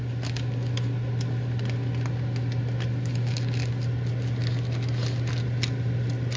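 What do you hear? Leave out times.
Pot of ziti in tomato sauce crackling and popping irregularly on a stove burner, over a steady low hum.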